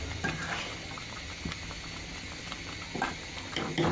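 Thick haleem being stirred with a ladle in a pan over the heat: wet, bubbling and squelching sounds with scattered small clicks, and a few louder scrapes or knocks of the ladle against the pan near the end.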